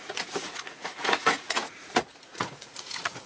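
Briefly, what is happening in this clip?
Papers, folders and ring binders being handled and shifted on a shelf.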